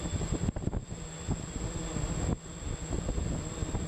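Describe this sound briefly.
Octocopter's electric motors and propellers whirring steadily, heard from the camera on its own frame, with a constant high whine over an uneven low rumble.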